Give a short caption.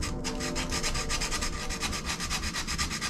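Sandpaper rubbing in fast, rhythmic back-and-forth strokes on the ignition breaker points of a Honda CA160 twin, dressing contacts that are not making a good connection and so giving no spark.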